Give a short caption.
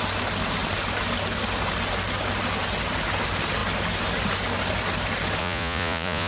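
Heavy rain pouring steadily, an even hiss of countless drops with no letup.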